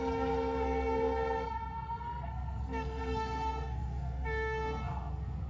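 Pepa, the Assamese buffalo-horn pipe, blowing held notes in a Bihu husori performance: one long blast of about two seconds, then two shorter ones around three and four and a half seconds in, with a singing voice and a steady low drum rumble underneath.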